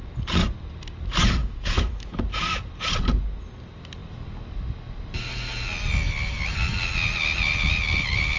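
Cordless drill starting a little past halfway and running with a steady, slightly wavering whine as it bores corner holes through the van's sheet-metal roof. Before it come a few short, sharp noises over a low rumble.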